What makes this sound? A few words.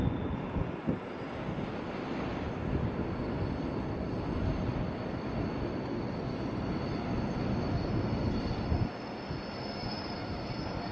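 train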